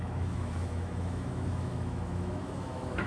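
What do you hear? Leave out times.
Hitachi Zaxis 670 excavator's diesel engine and hydraulics running steadily under load while it digs, with several sharp knocks as the bucket works in the pit.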